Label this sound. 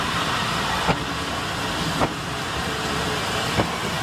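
train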